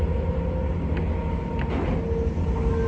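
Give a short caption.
Tobu 200 series limited express, DC traction motors under field-added excitation control, heard from inside the passenger car as it runs and slows into a station: a steady rumble of wheels on rail with occasional clacks and a faint tone that slides down in pitch.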